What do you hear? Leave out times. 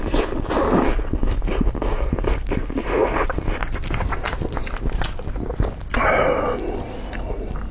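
Instant cup noodles being slurped off a fork and chewed, close to the mouth: several drawn-out slurps between stretches of wet chewing and small mouth clicks.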